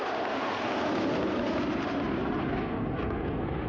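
A pair of JASDF Mitsubishi F-2 fighters flying past with the loud jet noise of their General Electric F110 turbofan engines. The noise drops in pitch as the jets go by and goes duller near the end.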